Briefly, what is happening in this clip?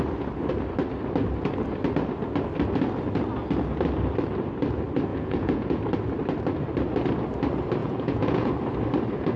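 Fireworks display.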